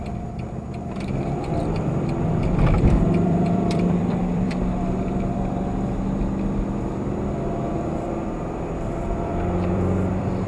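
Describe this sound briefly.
Car driving on the open road, heard from inside the cabin: steady engine and tyre noise.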